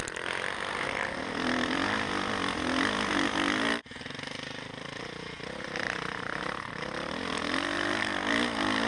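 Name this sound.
dirt bike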